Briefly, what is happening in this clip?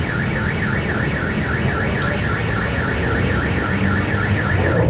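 Level-crossing warning signal ringing in a fast, steady repeating pattern.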